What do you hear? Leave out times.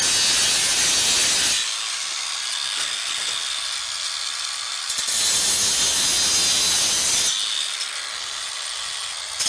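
Cordless angle grinder cutting through the steel wires of a shopping-cart basket.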